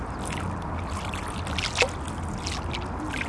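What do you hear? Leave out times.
Small river waves lapping and splashing against the bank, over a steady rumble of traffic crossing a bridge.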